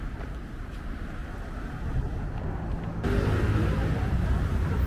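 Steady low rumble of outdoor city ambience, suddenly louder about three seconds in, with faint voices after that.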